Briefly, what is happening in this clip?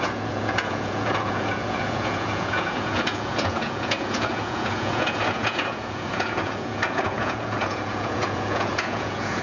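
Hitachi Zaxis crawler excavator's diesel engine running steadily at working revs, with repeated metallic clanks and knocks from the steel tracks and bucket as it digs and travels.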